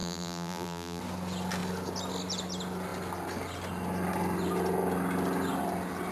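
A steady low engine drone that swells about four seconds in, with small birds chirping briefly at the start and again about two seconds in.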